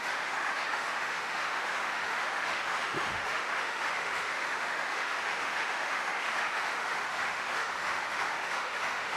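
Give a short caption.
Long, steady applause from a large audience of General Assembly members.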